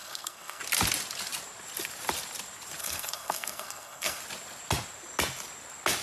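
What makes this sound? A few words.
axe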